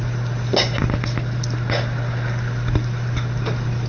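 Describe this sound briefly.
Litter of three-week-old Icelandic Sheepdog puppies squirming and mouthing one another on a blanket: scattered small clicks, taps and smacking sounds.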